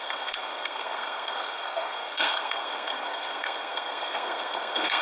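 A handful of sharp clicks at uneven intervals, about one a second, over a low hiss, with a few faint bird chirps about halfway through.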